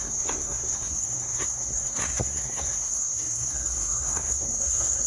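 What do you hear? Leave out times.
Steady high-pitched insect chorus, crickets or cicadas, with irregular footsteps crunching on the path underneath.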